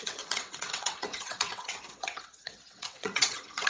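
A hand splashing and stirring shallow water in a sink among plastic markers: a run of small irregular splashes and light clicks.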